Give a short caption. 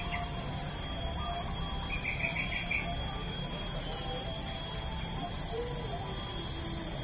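Insects trilling.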